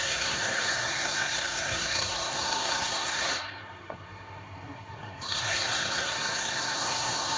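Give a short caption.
Table saw ripping thin strips from palm wood.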